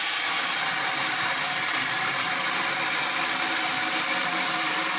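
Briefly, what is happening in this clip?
Skil circular saw fitted with a Prazi Beam Cutter chain-saw attachment, its motor running steadily under load as the chain cuts lengthwise through a thick timber beam.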